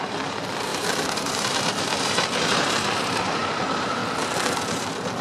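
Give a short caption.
A vehicle passing.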